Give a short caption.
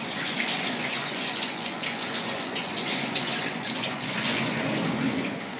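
Tap water running from a kitchen faucet and splashing into a stainless-steel sink as a kitten is rinsed under the stream, with a steady rush and irregular splashes.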